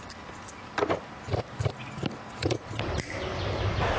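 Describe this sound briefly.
Sharp snips and clicks of hand cutters trimming the excess strands of pressed sheet cane around a chair seat.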